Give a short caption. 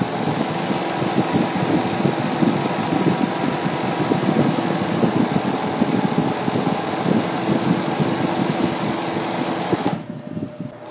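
Singer 20U industrial zig-zag sewing machine running fast and steady, stitching satin-stitch embroidery.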